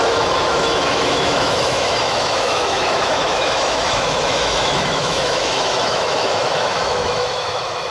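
Amtrak Superliner double-deck passenger cars rolling past: a steady rumble and rush of wheels on rail, easing off a little near the end.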